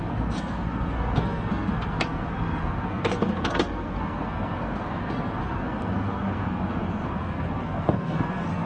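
Steady gas-station forecourt hum and rushing noise, with a few light clicks and knocks from the fuel pump and the car.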